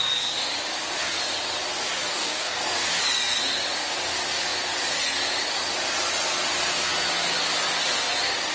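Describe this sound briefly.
Corded angle grinder fitted with a sanding disc, grinding across old hardwood parquet blocks to strip the finish. A steady, loud motor run with a high whine that wavers up and down in pitch as the disc is worked against the wood.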